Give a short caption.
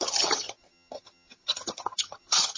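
Panipuri (golgappa) being eaten close to the microphone: crisp hollow puri shells cracking and crunching, with chewing. It comes in irregular bursts with short pauses between mouthfuls.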